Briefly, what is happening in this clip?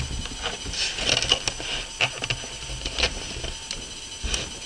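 Irregular knocks, thuds and scuffs as a dancer's body and a plastic chair with metal legs shift on a studio floor.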